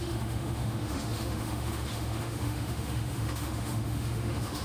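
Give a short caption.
Steady, loud low hum of running machinery, unchanging throughout, with a fainter hiss above it and a few faint ticks.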